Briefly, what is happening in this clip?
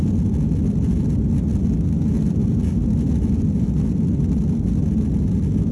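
Boeing 737-900's CFM56-7B turbofans at takeoff thrust, heard inside the cabin during the takeoff roll: a loud, steady low rumble with the noise of the wheels on the runway.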